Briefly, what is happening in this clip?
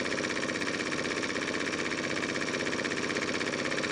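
Jensen 25G toy steam engine running steadily under live steam in reverse, belt-driving its small generator.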